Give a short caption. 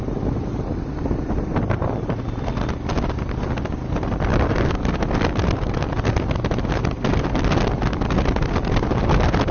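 Wind buffeting the microphone on a moving Royal Enfield Himalayan, over the steady running of its single-cylinder engine and road noise.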